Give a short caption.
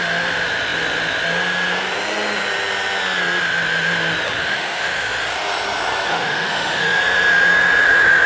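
A few scattered knocks and clunks as the log is turned by hand.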